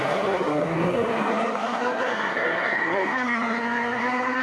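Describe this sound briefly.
BMW E60 M5's V10 engine accelerating hard in a series of pulls and fly-bys, its pitch climbing with the revs and dropping sharply at each upshift.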